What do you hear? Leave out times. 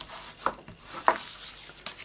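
A folded cardstock card base rustling and rubbing as it is handled and burnished by hand, with scattered sharp taps and scrapes of paper against the mat.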